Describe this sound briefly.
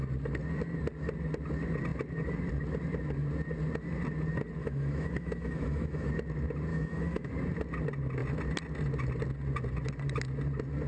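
Class 4 autograss racing car's engine heard from inside the cabin while it is raced, its pitch rising and falling over and over with the throttle. Short knocks and rattles from the car run through it.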